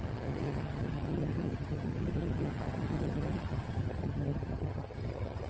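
Wind buffeting the microphone in uneven low gusts, over a steady hiss.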